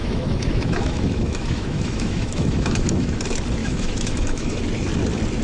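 Wind buffeting the microphone of a body-worn camera on a bicycle moving at road speed, a dense low rumble, with a scattering of light clicks and rattles.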